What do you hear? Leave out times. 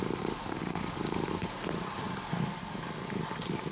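Domestic cat purring steadily at close range.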